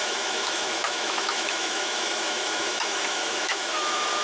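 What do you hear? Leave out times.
Cordless drill boring pocket holes through a Kreg pocket-hole jig into pine.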